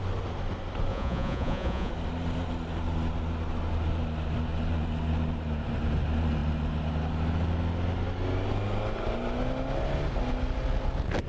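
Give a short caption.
Suzuki GSX-S1000GT's inline-four engine running at a steady cruise over wind and road noise.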